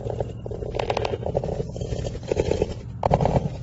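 Fingernails scratching on a weathered wooden deck railing in short, raspy bursts, faint, repeating every half second or so.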